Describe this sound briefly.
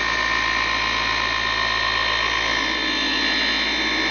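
Electric car-paint machine polisher running at high speed with a steady high-pitched whine as its pad works polish into a painted panel to cut and refine defects.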